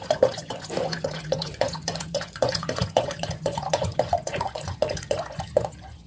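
Water glugging out of an upturned plastic bottle and splashing into a steel pot of tamarind water, in quick irregular gulps. The pouring dies away about five and a half seconds in.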